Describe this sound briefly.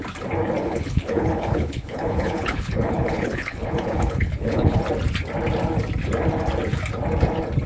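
Whirlpool Cabrio top-load washer agitating a deep-water load.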